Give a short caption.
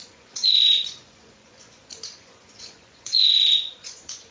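Female prenjak (prinia) giving its 'ngetir' call.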